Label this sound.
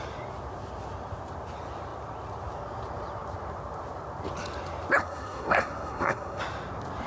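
dog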